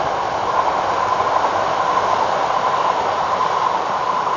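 Six-car E3-series Shinkansen train passing at speed: a steady rush of running noise with a thin steady whine in it.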